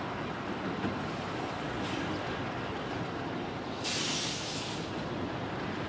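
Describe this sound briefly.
Alco RS32 diesel locomotive's V12 engine running as it pulls a boxcar at low speed.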